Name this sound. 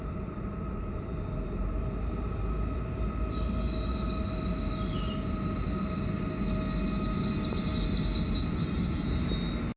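train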